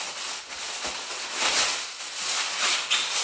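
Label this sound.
handling noise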